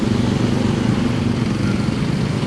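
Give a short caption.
Motorcycle engine running steadily at low speed in slow city traffic, with the surrounding motorbikes and cars adding to it.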